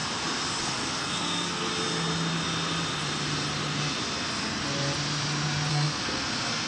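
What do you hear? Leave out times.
Boeing 727 freighter's three Pratt & Whitney JT8D jet engines running as the jet taxis, a steady rushing jet noise.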